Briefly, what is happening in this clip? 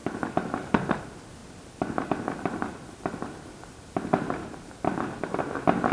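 Aerial fireworks shells bursting.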